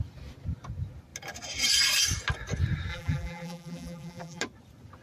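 Close rubbing and soft handling knocks against the microphone, with a brief scraping hiss about one and a half seconds in and a single sharp click near the end.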